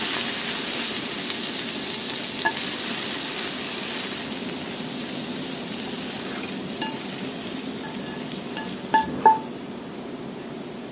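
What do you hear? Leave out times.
Beaten egg and diced mushrooms sizzling steadily in a nonstick frying pan over a gas burner as they are stirred.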